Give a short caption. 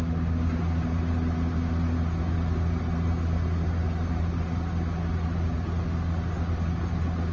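1952 Land Rover Series One 80-inch's 2.0-litre four-cylinder petrol engine running at a steady cruise, a constant low drone heard inside the cab. Road noise rides along with it.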